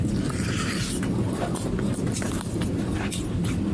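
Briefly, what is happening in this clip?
Close-up eating sounds: biting, chewing and wet mouth smacks while eating spicy duck-feet curry with rice by hand, with many short sharp clicks.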